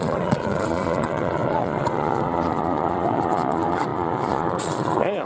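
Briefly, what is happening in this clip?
Many overlapping voices of players and onlookers talking and calling out during a basketball game, with scattered short knocks from a basketball bouncing on the asphalt.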